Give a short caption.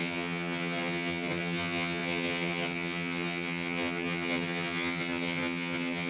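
Automatic car wash running, heard from inside a car: a steady rush of water spray and spinning cloth brushes, with a faint steady high-pitched tone.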